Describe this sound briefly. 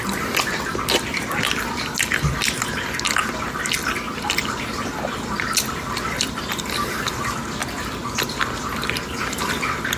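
Close-up chewing of a mouthful of loaded fries.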